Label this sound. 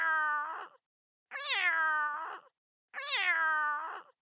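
cat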